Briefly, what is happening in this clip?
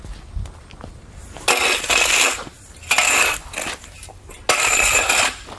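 A flat metal landscape rake scraping and dragging joint sand across a concrete slab, spreading it thin to dry.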